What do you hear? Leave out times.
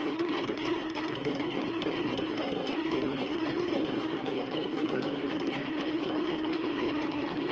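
Cotton candy machine's spinner head running at speed as it spins coloured sugar into floss: a loud, steady whirr with a fast rattle.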